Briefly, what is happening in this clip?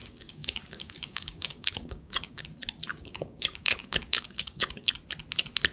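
Gum being chewed right at the microphone.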